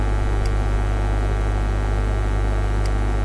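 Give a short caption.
Steady electrical mains hum with a stack of overtones, unchanging throughout, with a few faint ticks.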